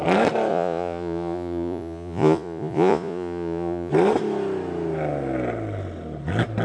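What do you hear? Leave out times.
BMW E46 330i straight-six engine free-revved again and again through an open valved exhaust with free-flow headers and a small resonator. Each rev climbs quickly and falls away slowly.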